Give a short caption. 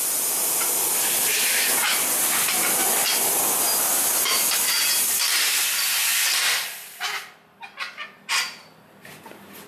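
Loud, steady hiss of air rushing out of a truck tyre as a long steel bar forces its bead away from the steel rim.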